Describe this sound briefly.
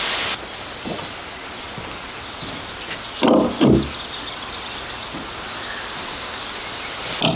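Hammer nailing into wood.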